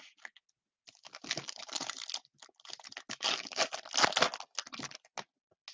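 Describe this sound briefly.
Foil wrapper of a Topps Finest baseball card pack being torn open and crinkled by hand, with the cards slid out.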